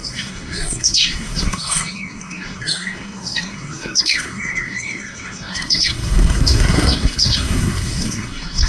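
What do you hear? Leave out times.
House sparrows and silvereyes (waxeyes) chirping and twittering: many short, high chirps and quick down-sliding notes.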